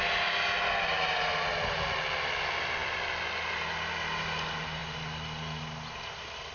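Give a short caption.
Powered parachute's propeller engine droning overhead.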